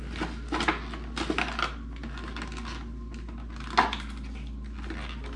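Plastic cosmetics packaging clicking and rattling as lip glosses are worked loose from their holder: a cluster of light clicks in the first two seconds and a sharper click about four seconds in, over a steady low hum.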